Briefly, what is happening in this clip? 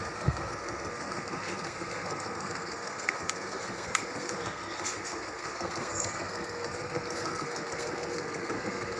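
Juki Liza 20Z household sewing machine running steadily, sewing a decorative stitch pattern.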